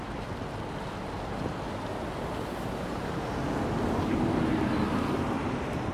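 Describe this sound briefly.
Steady outdoor rushing noise: the swollen river swirling past the bridge pier, mixed with wind on the microphone and traffic.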